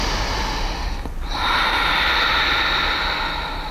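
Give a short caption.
Soft Ujjayi breathing, air drawn slowly through a narrowed throat.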